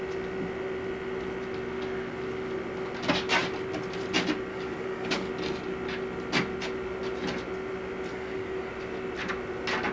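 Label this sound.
cat claws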